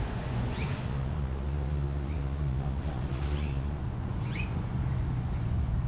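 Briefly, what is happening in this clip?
Steady low rumble of road traffic with scattered short bird chirps over it.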